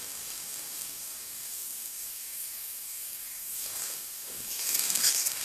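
Steady outdoor hiss, with rustling about four to five seconds in.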